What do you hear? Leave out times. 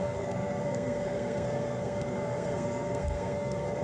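Drolet ECO-45 pellet stove running its fans during a start-up test after an igniter replacement.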